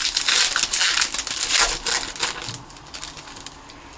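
Black foil wrapper of a 2021 Panini Encased football pack crinkling as it is handled, a string of sharp crackles that stops about two-thirds of the way in.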